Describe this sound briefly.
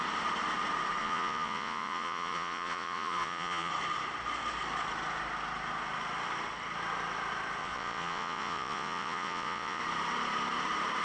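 Racing kart engine running at speed, its pitch climbing and dropping again several times as the kart accelerates and slows.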